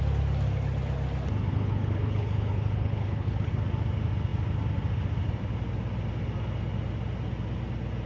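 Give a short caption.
Narrowboat diesel engine idling, a steady low hum.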